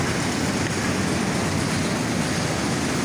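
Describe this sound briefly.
Jute mill processing machinery running: a steady, even mechanical din.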